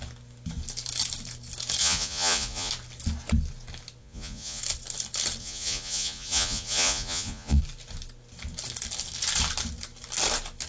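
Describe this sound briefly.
Panini Phoenix football card packs being torn open by hand, their foil wrappers crinkling and crackling irregularly, with a few sharper knocks as packs and cards are handled on the table.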